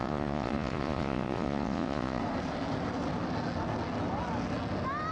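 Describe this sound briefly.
A field of Ford Crown Victoria V8 stock cars racing on a dirt oval, their engines blending into one loud, steady noise as the pack circles.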